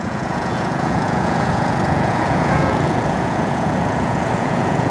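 Honda CD-70 motorcycle's small single-cylinder four-stroke engine running under way, mixed with road and wind noise. It grows louder over the first second or so, then holds steady.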